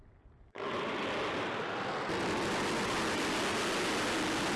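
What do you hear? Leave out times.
Daytime coloured-smoke fireworks going off.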